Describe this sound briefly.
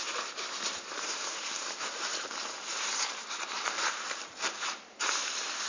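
Thin water-resistant fabric of a Matador Freefly 16L packable daypack rustling and crinkling under the hands as it is folded into thirds and pressed flat, in a run of irregular scuffing strokes.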